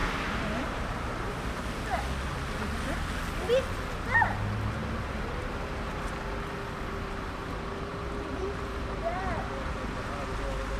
The ending stop of the soundwalk at the rather busy (for being a small town) street crossing of Storgatan and Kungsgatan. Rain is still present which can be heard very
well in the wheels in water sounds. When listening here we realized there is a mismatch on one of the manhole covers in the street there so when cars are passing over it, it makes a heavy metal sound which brings a special aural profile to this place (here it is only heard once or twice though). WLD